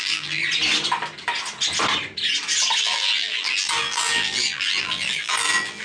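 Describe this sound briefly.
Caged parakeets chattering and squawking in a wire aviary, with steel feeding bowls clinking as they are set into the metal feeder tray. Sharp knocks come a few times.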